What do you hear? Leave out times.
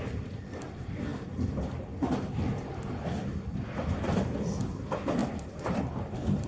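Meitetsu Seto Line electric train running, heard from inside the car at the front, a steady rumble with repeated clacks of the wheels over rail joints.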